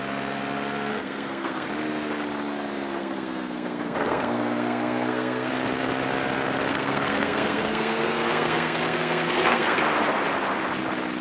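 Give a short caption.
Onboard sound of a 125 cc four-stroke prototype racing motorcycle engine at high revs.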